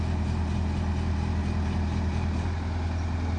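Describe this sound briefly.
Diesel engine of an ACE hydraulic mobile crane running steadily under load while it lifts an overturned truck.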